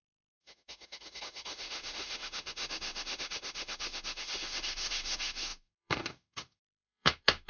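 Hand wire brush scrubbed rapidly back and forth over a rusty steel pruning saw blade, several strokes a second for about five seconds, taking off surface rust. Then a few short scrapes and knocks as the blade is handled.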